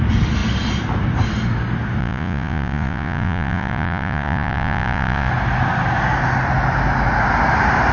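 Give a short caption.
ČD class 451 electric multiple unit arriving: the running noise of the train on the rails builds steadily.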